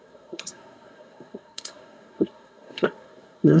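Computer mouse clicking: a handful of short, separate clicks spread over a few seconds, over a faint steady electrical hum.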